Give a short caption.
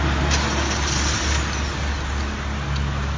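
Steady low rumble of background noise, with a few light clicks of chopsticks and spoons against noodle bowls.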